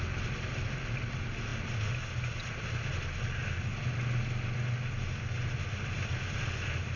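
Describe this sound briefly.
Engine of a 2012 Harley-Davidson Ultra Limited, a 103-cubic-inch V-twin with an Andrews 57H cam and true dual exhaust, running steadily at cruising speed. Heavy wind rushes over the microphone.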